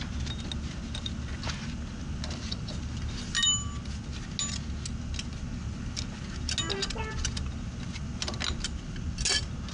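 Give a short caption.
Scattered metallic clinks and a few sharp clicks from pliers and steel parking-brake cable hardware being handled and fitted, over a steady low hum.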